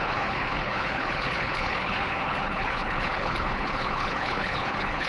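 Steady rushing machinery noise, even and unbroken, with no distinct knocks or events.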